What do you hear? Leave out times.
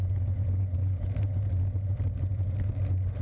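Steady, loud low rumble of a bicycle rolling over wet pavement, carried as road vibration through the seat post into a GoPro Hero 2 camera, with a hiss of tyre and rain noise over it.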